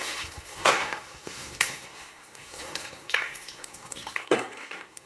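Light footsteps and handling of a school backpack as it is taken off and dropped onto a sofa: a few separate short swishes and knocks, roughly a second apart.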